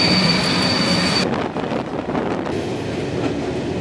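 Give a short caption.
A railway train squealing.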